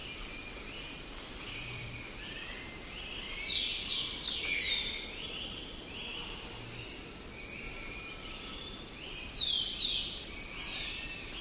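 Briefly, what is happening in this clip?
Tropical rainforest ambience.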